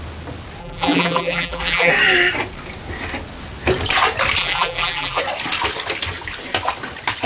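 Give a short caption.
Babies splashing in a small plastic baby tub, hands slapping the bath water again and again.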